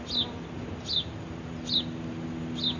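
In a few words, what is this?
sparrow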